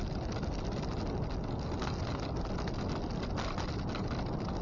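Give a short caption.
Wind buffeting the microphone of a camera moving along with a rider: a loud, steady rumble, broken by a few brief knocks.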